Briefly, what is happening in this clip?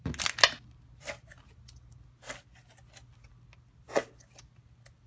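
Sticky homemade glue-and-salt slime being poked, pulled and squeezed by hand: a string of sharp wet clicks and pops.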